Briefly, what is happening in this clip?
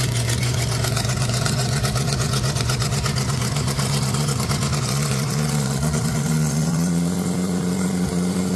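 Old Opel truck engine being cranked on its starter motor in two goes.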